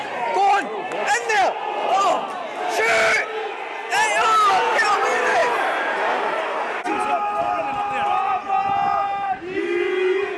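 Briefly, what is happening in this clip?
Football crowd shouting and chanting, many voices overlapping.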